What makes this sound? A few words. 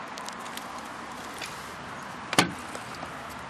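tailgate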